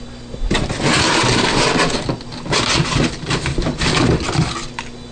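Rustling and scraping of packaging as parts are taken out of a box, in several bursts, over a faint steady hum.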